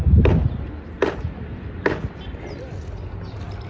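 Three sharp knocks, evenly spaced about 0.8 seconds apart, in the first half, over a low rumble.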